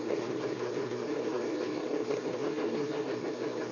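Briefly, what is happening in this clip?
Bench drill press running steadily while a coring bit is fed into a human femur bone slab, a constant motor hum with several fixed tones.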